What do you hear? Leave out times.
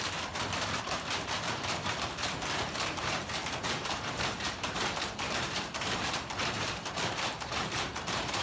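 Weaving looms clattering in a fast, unbroken rhythm: the batten and shuttle knocking with every pick of the weft.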